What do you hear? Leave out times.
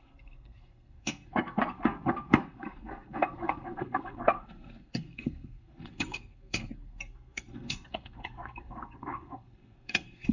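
A stirrer clinking and scraping against a glass measuring cup in quick, irregular taps, mixing powders into a liquid soft-plastic mix.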